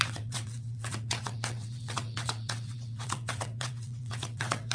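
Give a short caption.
Tarot deck being shuffled by hand: a continuous run of quick card clicks and crackles, over a steady low hum.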